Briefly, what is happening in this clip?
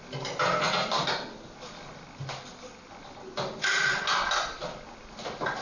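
Cables being unplugged from an old IDE hard drive inside a computer case: the Molex power plug and the ribbon cable's connector are worked loose by hand, giving irregular plastic clicks, scrapes and rustles.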